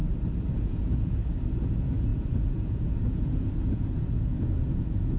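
Steady low rumble of road and engine noise inside a car's cabin while driving along a highway.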